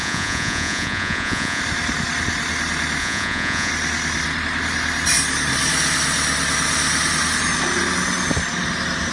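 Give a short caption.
JCB 3CX backhoe loader's 68 kW four-cylinder diesel engine idling steadily.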